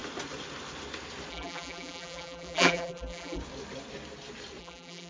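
Craftsman metal lathe running, its motor, belts and change gears giving a steady rattling noise that the owner suspects comes from a spun bearing in the motor. One sharp knock about two and a half seconds in.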